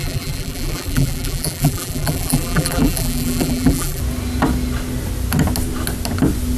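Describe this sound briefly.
Brass doorknob being fumbled and jiggled, giving scattered light clicks and knocks at irregular intervals over a steady low hum.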